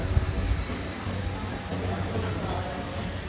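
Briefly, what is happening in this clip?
Moulding work in a sand-casting foundry: occasional light metallic clinks and taps as a metal tool and an iron moulding flask are handled, over a steady machine hum and voices.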